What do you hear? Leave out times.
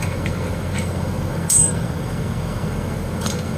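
Hammer blows and metal clinks on a steel bearing mold fixture as it is worked loose from a freshly poured babbitt bearing.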